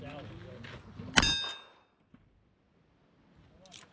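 A single gunshot about one and a half seconds in, with the struck steel target ringing for about half a second after it. Low voices can be heard before the shot.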